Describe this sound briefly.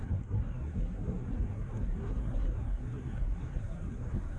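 Car heard from inside the cabin. The engine revs up as the car pulls away from a stop.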